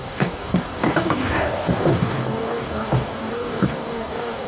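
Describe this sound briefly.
Black honeybees buzzing in flight around the hive, a wavering steady hum.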